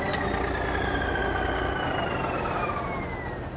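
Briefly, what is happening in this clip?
Saurer Schützenpanzer tracked armoured personnel carrier driving past close by.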